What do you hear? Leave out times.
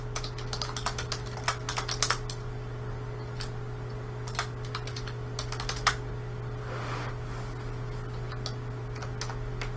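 Computer keyboard typing: faint runs of quick key clicks broken by short pauses, over a steady low hum.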